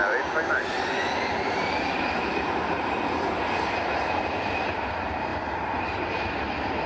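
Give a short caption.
Airbus A320 airliner's CFM56 turbofan engines running loudly and steadily as the jet rolls along the runway after landing.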